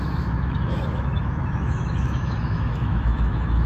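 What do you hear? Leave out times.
Steady low outdoor rumble, like distant traffic, with a few faint bird chirps.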